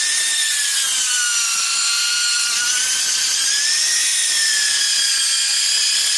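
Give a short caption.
Electric polisher running with its pad pressed on wet car windscreen glass to polish out scratches: a steady motor whine whose pitch wavers slowly up and down.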